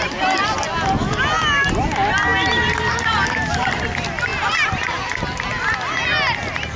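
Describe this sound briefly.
Many young children's high voices calling and chattering over one another, some calls held out, with no clear words.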